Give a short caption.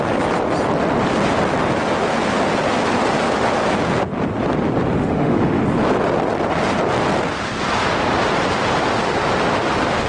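Wind rushing over a camera microphone during a tandem parachute descent under an open canopy.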